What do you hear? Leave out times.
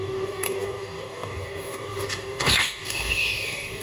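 A few light clicks.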